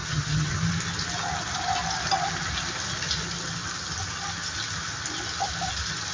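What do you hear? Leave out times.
Bottle gourd curry sizzling in a non-stick kadai with a freshly added spoonful of ghee, in a steady hiss. A steel spoon stirs through it, scraping and clinking against the pan now and then.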